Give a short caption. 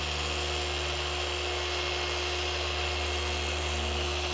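Rupes electric polisher running steadily with a yellow foam finishing pad on automotive clear coat, its motor note dipping briefly a couple of times as the pad is worked across the panel.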